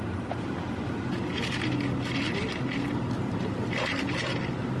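A car driving slowly, heard from inside the cabin as a steady low engine hum and road noise. Crackling scrapes come about one and a half seconds in and again around four seconds.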